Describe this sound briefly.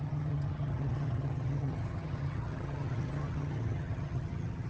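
Road traffic passing close by.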